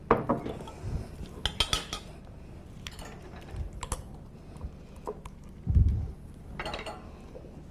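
Wooden spatula clattering and scraping against a jar of vegetable fat and a frying pan as the fat is scooped into the pan: a series of short clinks and knocks, with one dull thump about two-thirds of the way through.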